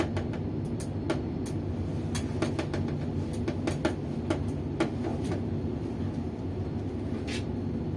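Irregular light clicks and taps of hand work with screws and a screwdriver at the base of a laser printer, over a steady low room hum.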